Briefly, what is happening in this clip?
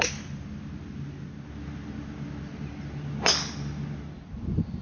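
Golf clubs striking balls.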